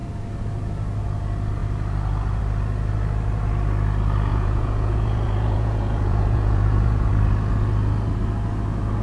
neoscenes: fixing the Medano Pass road